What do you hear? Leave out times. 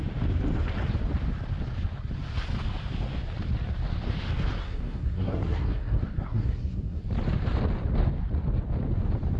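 Wind buffeting the microphone of a camera carried by a downhill skier: a loud, steady low rumble. Through it come repeated hissing scrapes of the skis on spring snow as he turns.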